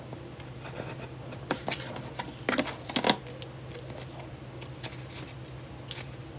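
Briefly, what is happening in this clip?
Craft knife blade cutting paper along a clear acrylic ruler on a cutting mat: quiet, scattered scratching strokes with small clicks as the ruler and paper are moved.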